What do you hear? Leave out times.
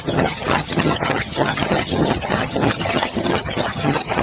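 Body-worn camera jostled during a foot chase: a continuous clatter of rubbing and jolts from running, over a steady hiss.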